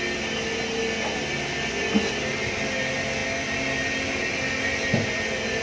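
A steady machine whir with a faint hum, and a couple of soft knocks about two and five seconds in.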